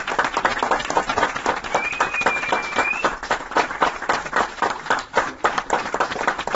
Soundscapes > Indoors
Applause (Theatre Audience - Indoors)
Long applause. Crowd of about 60 people in a small, indoors, theatre venue (full-house). "#0:21 someone is whistling entousiastically". "#1:05 people are starting leaving their seats and move toward the exit while speaking in low voices and whispers". Recorded with Tascam DR-05X portable mini recorder.
hall, whispering, whistling, whistle, Crowd